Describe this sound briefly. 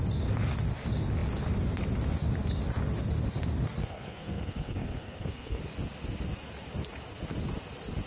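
Night insect chorus.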